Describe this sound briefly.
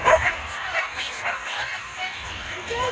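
Dogs barking and yipping in short, repeated barks.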